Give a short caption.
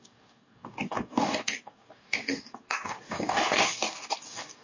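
Foil-wrapped trading-card packs crinkling and rustling in irregular short bursts as they are handled and stacked.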